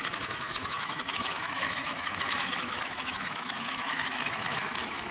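Steady, fast rattling whir of a die-cast Take-n-Play toy train running along the plastic spiral track of a Take-n-Play tower.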